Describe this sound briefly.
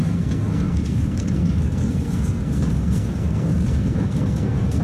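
Tatra T3 tram running on the rail, heard from inside the car as a dense, steady low rumble.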